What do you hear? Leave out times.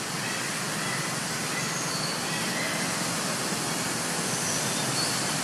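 Steady hiss of outdoor forest ambience, with a few faint, brief high chirps in the background.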